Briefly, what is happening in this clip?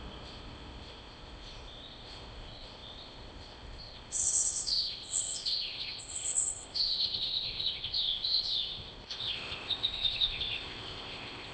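A bird singing in several bursts of high chirps that slide downward in pitch, over a steady hiss.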